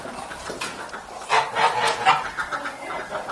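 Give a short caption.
White domestic ducks quacking in short bursts.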